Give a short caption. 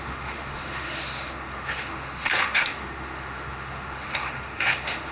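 Steady background hum with a handful of short, sharp clicks.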